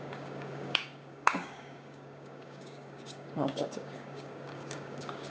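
Two sharp clicks about half a second apart, about half a second in, as a wooden dowel and ping-pong ball are handled at a craft table. A steady low hum runs underneath.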